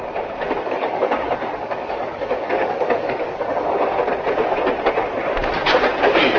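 Passenger train running along the track: a steady rumble with the clickety-clack of the carriage wheels over the rail joints, with a few sharper clicks about five and a half to six and a half seconds in.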